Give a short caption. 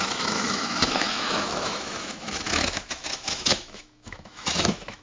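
A knife blade slicing along the packing tape on a cardboard shipping box.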